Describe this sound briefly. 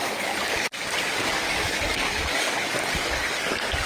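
Shallow mountain stream running over stones: a steady rush of water with a few faint clicks of footsteps on the pebbles.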